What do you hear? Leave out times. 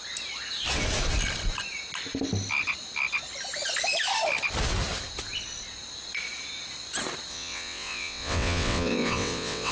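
Tissue paper rustling and crinkling.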